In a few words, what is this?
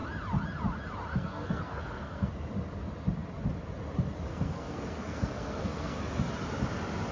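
level crossing alarm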